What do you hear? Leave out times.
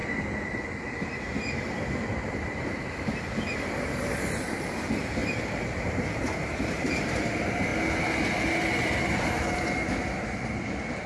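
Electric multiple-unit trains running through the station, with rail rumble and a drive whine.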